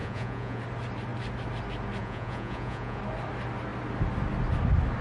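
Kitchen knife cutting through a lemon held in the hand: faint scratchy scraping of the blade through the peel over a steady low hum, with soft handling bumps near the end.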